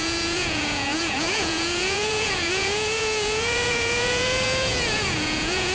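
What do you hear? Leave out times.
Bycmo radio-controlled car's small engine heard from on board while lapping a track. It revs up and drops back again and again.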